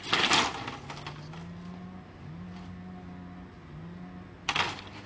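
Two short bursts of rattling clatter of hard objects knocked or dropped together, about four seconds apart, the first longer and louder.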